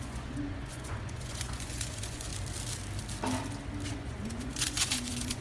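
Dry rice vermicelli (bihon) being pressed by hand into a wok of simmering broth: soft crackling and squishing, with a brief louder rustle about five seconds in. A steady low hum sits underneath.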